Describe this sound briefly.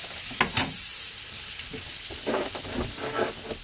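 Chicken pieces sizzling in a frying pan over a gas hob.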